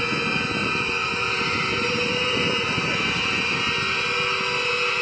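Steam locomotive approaching along the track: a steady rushing noise with a faint held tone underneath.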